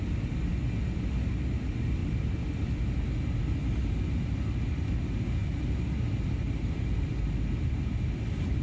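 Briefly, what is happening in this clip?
Cabin noise inside an Airbus A320neo airliner in flight on descent: a steady rumble of engines and airflow, with a few faint high steady tones above it.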